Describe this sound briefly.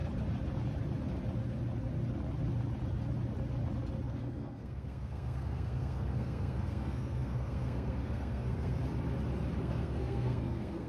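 A vaporetto water bus's diesel engine running with a deep, steady rumble, with water rushing along the hull and wind buffeting the microphone.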